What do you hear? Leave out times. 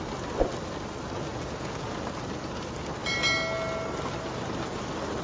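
Heavy rain pouring steadily, a dense unbroken hiss.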